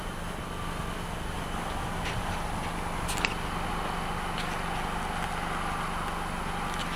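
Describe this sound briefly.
Outdoor background with a steady low hum, and a few faint clicks and footsteps on pavement from someone walking across the lot.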